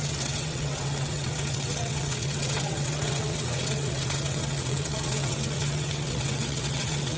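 Electric arc welding on steel pipe: a continuous crackle and hiss of the arc with a steady low hum, unbroken and even in level throughout.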